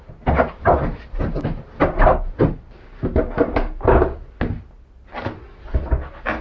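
Irregular series of clunks and clicks as toggle-clamp floor locks on a plywood tool cart are pressed down by foot, driving their rubber feet onto the concrete floor to lock the cart in place.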